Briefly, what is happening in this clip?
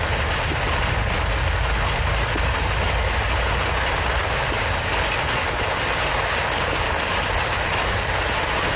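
Steady rain falling on foliage, an even hiss.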